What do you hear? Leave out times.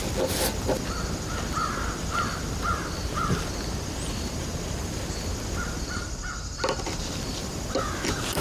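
Masking tape being peeled and crumpled off steel scissor blades.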